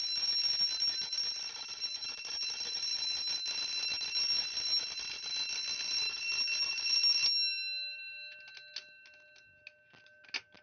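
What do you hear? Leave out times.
Edwards 6-inch Adaptabel vibrating fire alarm bell set off by a manual pull station: a few clicks.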